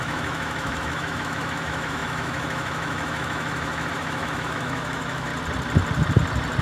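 2003 Acura TL Type S 3.2-litre V6 idling steadily at about 750 rpm, with one dead cylinder causing its random multiple-misfire codes. Near the end come a few irregular low thumps.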